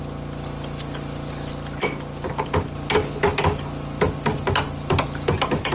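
Irregular sharp clicks and knocks of a metal stirring utensil against the side of a stainless-steel pot of hot motor oil, starting about one and a half seconds in, over a steady low hum.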